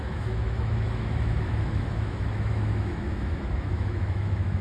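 Steady low rumble with an even hiss: outdoor background noise with no distinct event in it.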